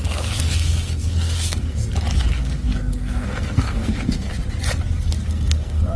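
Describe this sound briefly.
Low wind rumble on the microphone, with scattered rustling and crinkling of large cabbage leaves brushed by a hand.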